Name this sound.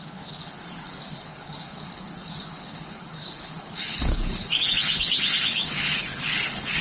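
animal calls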